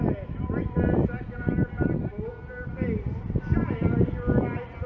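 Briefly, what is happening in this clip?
A race announcer calling a harness race through public-address loudspeakers, the voice running on without a break but too indistinct to make out.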